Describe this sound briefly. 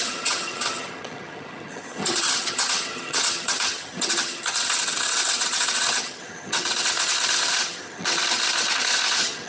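MIG welder crackling as it lays short welds on the steel roll-cage tubing.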